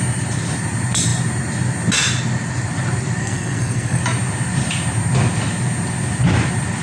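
Sliced onions sizzling in oil in a pot over a steady low rumble, with a few knocks of a wooden spatula against the pot, the loudest near the end.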